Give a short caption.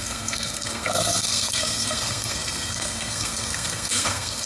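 Sliced onions frying in coconut oil in a non-stick kadai, stirred with a wooden spatula: a steady sizzle broken by frequent scrapes and taps against the pan.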